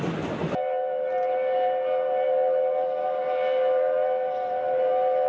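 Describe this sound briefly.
Passenger carriages rolling past close by, a loud even rumble of wheels on rail. It cuts to the class 19D steam locomotive's chime whistle.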